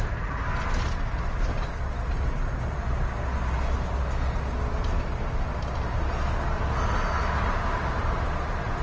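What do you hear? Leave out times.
Steady low rumble of a car driving along a city street: engine and tyre-on-road noise.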